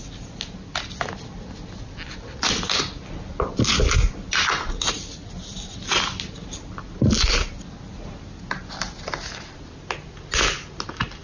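Small plastic pots of clay being handled and opened: irregular sharp clicks and snaps of the plastic lids, with quieter plastic rustling between them.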